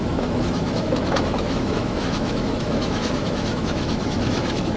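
Irregular scratchy rustling and clicking as a man shifts about in the caged back seat of a police car, over a steady hiss.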